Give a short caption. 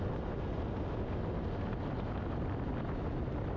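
Wind buffeting the microphone of a camera on a moving motorcycle: a loud, steady rush of air with the bike's road noise under it.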